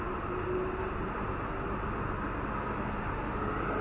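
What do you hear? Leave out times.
MTR M-train electric multiple unit accelerating away through an underground station. A traction motor whine slowly rises in pitch over the steady rumble of wheels on track, and the sound grows slightly louder as the train gathers speed.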